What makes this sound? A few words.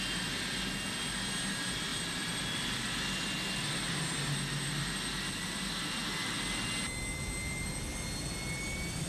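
jet engine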